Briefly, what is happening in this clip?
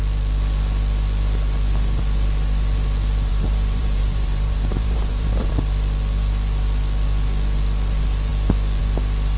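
Steady low electrical hum with an even hiss and two faint high-pitched whines: the noise floor of a blank stretch of an old recording. A few faint clicks.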